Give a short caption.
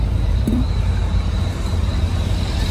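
Steady low rumble.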